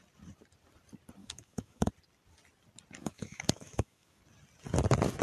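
Scattered sharp clicks and ticks from handling a float fishing rod and its spinning reel, then a brief, louder burst of noise near the end.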